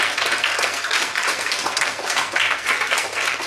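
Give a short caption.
Audience applauding.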